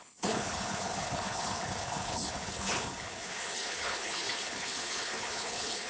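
Gravity-feed air spray gun spraying paint, a steady hiss that starts suddenly about half a second in.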